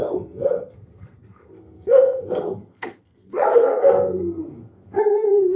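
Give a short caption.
Dog barking repeatedly in short volleys.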